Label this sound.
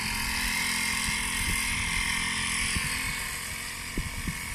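backpack sprayer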